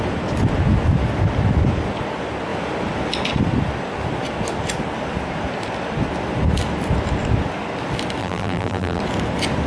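Small handling noises as a metal pick pushes oil-wick packing into the sleeve-bearing housing of a motor's cast end bell: a few soft knocks and faint clicks of the tool against the housing, over steady room noise.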